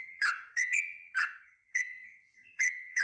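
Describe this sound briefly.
Yellow-vented bulbul singing.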